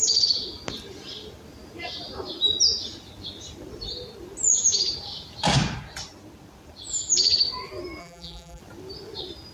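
Small birds chirping: a bright call of several quick notes falling in pitch, repeated about every two to three seconds. A single brief knock or rustle comes about six seconds in.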